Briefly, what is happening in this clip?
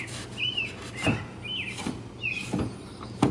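Small birds chirping: short arched calls repeated in scattered bunches, with a few light knocks.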